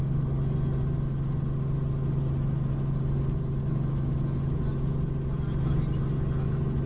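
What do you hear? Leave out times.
Helicopter in flight: a steady, loud drone with a strong low hum and several fainter steady tones above it, unchanging throughout.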